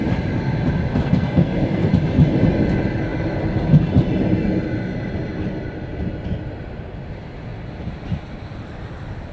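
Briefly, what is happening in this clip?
Russian Railways passenger coaches rolling past, their wheels clattering on the rails, with steady ringing tones above the clatter.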